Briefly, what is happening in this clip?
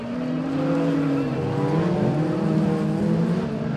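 Several race car engines revving hard together as the cars go round a dirt oval, their overlapping engine notes rising and falling.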